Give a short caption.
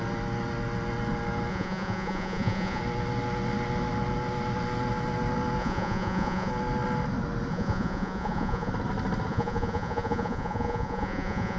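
YD100 two-stroke motorized-bicycle engine with a big expansion-chamber exhaust, running and changing pitch with the throttle.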